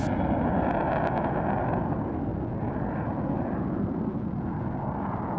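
Jet noise from the X-59's single GE F414 turbofan as the aircraft rolls out on the runway after touchdown: a loud, steady rush that eases slowly. A high hiss cuts off sharply under half a second in.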